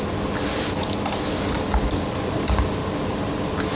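A few scattered keystrokes on a computer keyboard, isolated clicks about every half second to second, over a faint steady background hiss.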